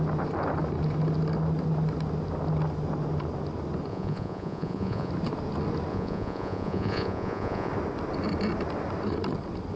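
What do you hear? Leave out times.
Airflow rushing past a hang glider's frame-mounted microphone in flight, muffled by a wool wind cover.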